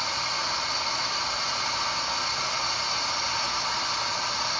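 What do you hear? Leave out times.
Steady hiss of hot gas flow from a Finetech Fineplacer Core rework station while it heats a BGA chip to reflow its solder balls, with a faint steady machine hum under it.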